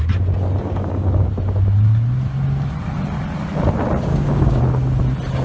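Jeep Cherokee engine pulling under way in four-wheel drive, its pitch climbing about one and a half seconds in, dropping briefly past the middle and picking up again, with wind on the microphone. There is no crunching from the drivetrain: the newly replaced U-joints are running quiet.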